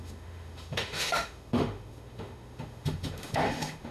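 Kitchen clatter while preparing a stew: about half a dozen separate sharp knocks and clinks of food, crockery and utensils. The loudest comes a little under two seconds in.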